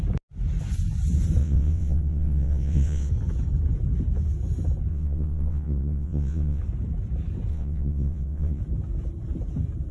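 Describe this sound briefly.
Low rumble of a car driving, heard from inside the cabin: engine and tyre noise.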